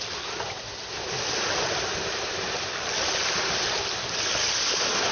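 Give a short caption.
Small sea waves lapping and breaking on a sandy beach.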